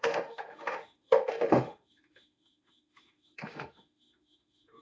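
Short bouts of clattering and rustling as an RC monster truck's plastic body and its light wiring are handled, the loudest about one and a half seconds in. A cricket chirps faintly and steadily about four times a second.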